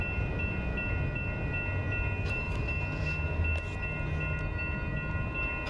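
Railroad grade-crossing bell ringing steadily at about two to three strokes a second, over a low steady rumble.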